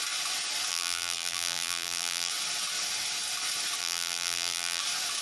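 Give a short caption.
Vibratory bowl feeder running, with a mass of small steel bike chain pins chattering against the steel bowl and along its spiral track. It is a continuous, even metallic rattle with a steady hum underneath.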